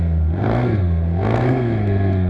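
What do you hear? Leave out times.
Engines of a Honda 250 dirt bike and a Yamaha 350 quad on a rough wooded dirt trail.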